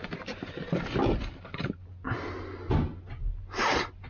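Close-up handling noise while wiring is worked on: irregular rustling with small clicks and knocks, and a short hiss near the end.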